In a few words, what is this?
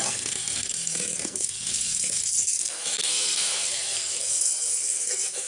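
milk frother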